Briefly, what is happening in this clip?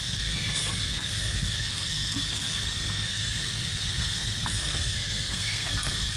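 Steady high-pitched drone of insects.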